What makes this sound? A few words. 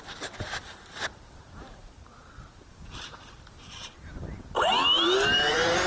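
ducted fan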